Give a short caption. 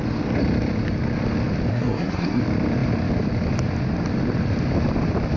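Trail bike being ridden, its engine running steadily beneath heavy wind rush on the camera's microphone.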